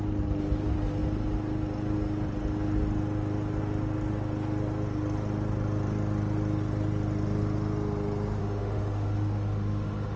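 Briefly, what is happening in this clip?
Lawn mower engine running steadily at a constant speed.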